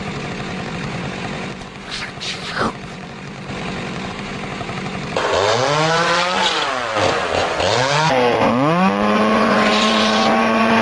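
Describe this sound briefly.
Chainsaw revving.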